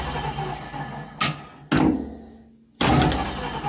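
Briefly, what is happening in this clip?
A series of loud metal clunks as a wrench is set against the die holder on a metal lathe.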